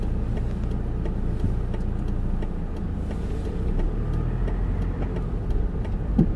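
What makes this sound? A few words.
car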